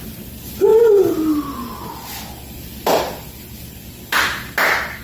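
Jars and bottles in a refrigerator's door shelves knocking and clinking sharply as they are handled, once about three seconds in and twice close together near the end. About a second in there is a short tone that falls in pitch.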